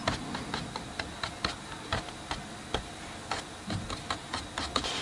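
Hake brush dabbed and flicked against watercolour paper while stippling grass: a string of light, irregular clicks and taps, about three or four a second.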